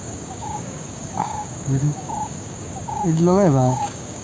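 Steady high-pitched drone of insects, with short chirping notes repeating every half second or so. About three-quarters of the way through, a man's voice briefly rises over it.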